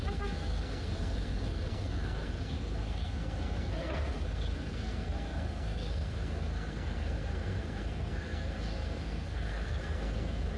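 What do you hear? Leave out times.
Road traffic at a level crossing.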